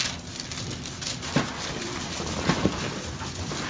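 Rustling and a few soft knocks as a person turns over from face down to face up on a treatment table with a paper-covered headrest.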